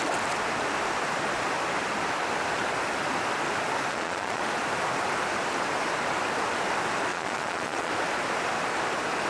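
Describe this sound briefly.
Steady rush of a shallow river running over pebbles.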